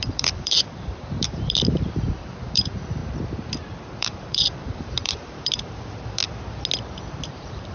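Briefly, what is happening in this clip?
Butterfly knife (balisong) being flipped.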